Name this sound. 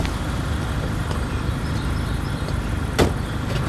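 car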